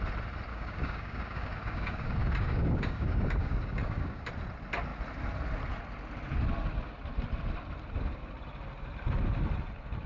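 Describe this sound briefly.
New Holland 3630 tractor's three-cylinder diesel engine running as its front loader works.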